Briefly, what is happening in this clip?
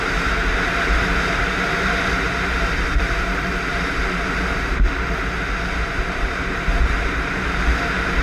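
Kawasaki KLR650 single-cylinder dual-sport motorcycle riding at a steady pace on a dirt road, heard from a camera on the bike as a steady engine drone mixed with wind rush. A few sharp knocks come through.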